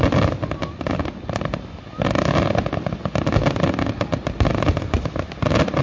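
Fireworks display: a rapid, dense string of aerial shell bursts and crackle. It eases briefly about one and a half seconds in, then picks up again.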